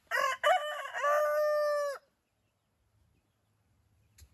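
Lavender Orpington rooster crowing once, a cock-a-doodle-doo of about two seconds: a few short broken notes, then a long held final note that cuts off.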